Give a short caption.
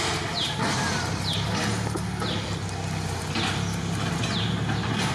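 Outdoor forest ambience.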